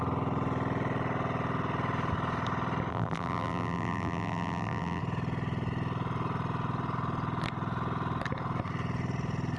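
Small outrigger fishing boat's engine running steadily at a constant speed while under way, with a few sharp clicks over it.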